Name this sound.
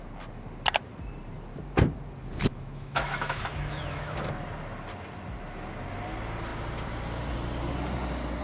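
car engine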